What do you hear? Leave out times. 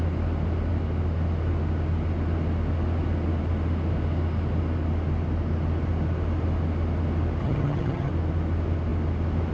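Steady in-flight cabin drone of a Boeing 737-800, heard from a window seat beside the wing-mounted CFM56-7B turbofan engine, with a strong low hum. The engine noise and the rush of air run on without change.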